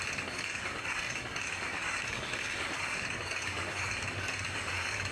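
Train 18 electric multiple-unit trainset passing close at high speed: a steady rush of wheel and bogie noise on the rails.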